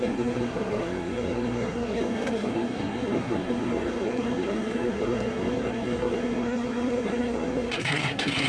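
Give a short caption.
Sewing machine running: its motor hums steadily, and several short bursts of rattling stitching come through it as the backpack's zipper is sewn.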